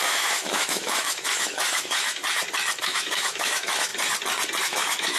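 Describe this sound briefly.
Miniature alcohol-fired live-steam beam engine: steam hisses as the boiler valve is opened.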